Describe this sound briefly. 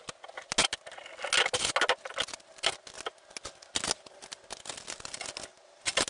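Steel bicycle spokes clicking and rattling against each other, the hub flange and the rim as a wheel is laced by hand, with spoke nipples being fitted; the clicks are light, irregular and come in short clusters.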